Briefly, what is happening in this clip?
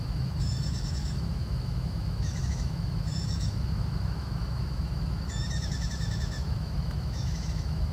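Forest ambience.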